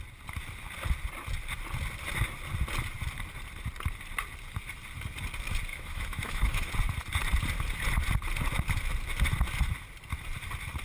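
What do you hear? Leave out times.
Downhill mountain bike ridden fast down a dirt trail: wind buffeting the microphone in uneven gusts, with tyre noise on the dirt and frequent irregular knocks and rattles from the bike over bumps.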